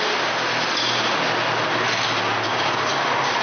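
Low steady rumble of a passing vehicle engine over a continuous background din, strongest in the middle.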